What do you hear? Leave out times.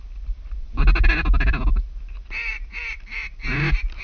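A hunter's duck call blown in raspy, quacking calls.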